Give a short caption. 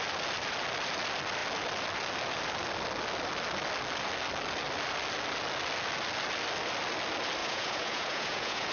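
Steady rush of wind over an action camera's microphone on a motorcycle riding at road speed, an even hiss that never lets up and covers the engine.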